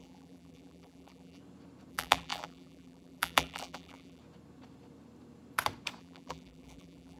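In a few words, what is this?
hole punch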